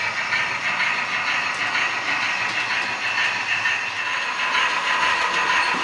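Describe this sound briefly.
Model railway trains running on the layout's track: a steady whirr of small motors and wheels rolling and clicking over the rails.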